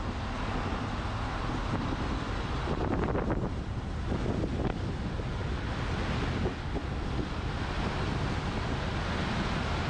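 Wind buffeting the microphone of a moving vehicle, a steady low rumble with road noise underneath.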